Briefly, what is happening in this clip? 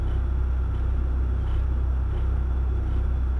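Irisbus Citelis 18 articulated city bus idling while stationary.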